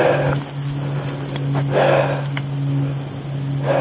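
Steady, high-pitched chirring of crickets in a grassy field, over a low steady hum. Three soft swishes come about two seconds apart.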